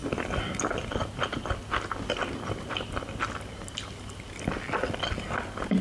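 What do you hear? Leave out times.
Slurping and chewing of thick jjajangmyeon noodles in black bean sauce: a continuous run of wet mouth clicks and smacks.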